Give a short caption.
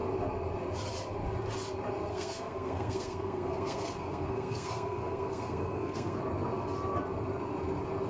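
Bakery dough mixer running, its motor humming steadily as the hook kneads a large batch of barbari dough in the stainless-steel bowl.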